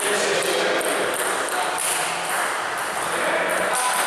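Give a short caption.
Table tennis balls clicking sharply off rubber-faced bats and the tabletop during rallies, a quick irregular run of ticks ringing in a large gym hall.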